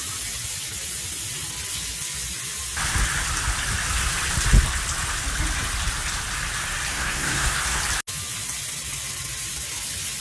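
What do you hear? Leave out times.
Water from a homemade PVC-pipe rain shower falling in many thin streams and splashing onto the water in a tiled tank, a steady hiss-like patter.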